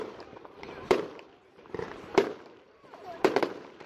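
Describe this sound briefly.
Fireworks display.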